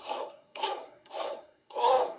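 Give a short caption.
A pencil rubs lightly over paper laid on a stamped steel part.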